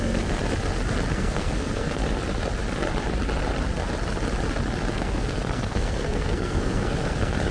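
Heavy rain drumming steadily on an umbrella overhead, over a constant low rumble of city street traffic.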